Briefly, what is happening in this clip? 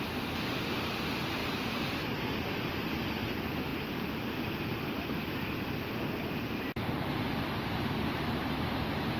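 Waterfall on a rocky river, white water pouring over and between the rocks in a steady rush.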